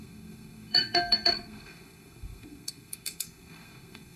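Glass bowl clinked four times in quick succession, each clink ringing briefly with a bright pitched tone. A few light, sharp clicks follow a couple of seconds later.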